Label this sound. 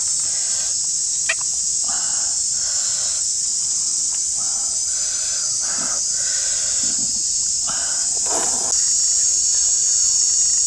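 insects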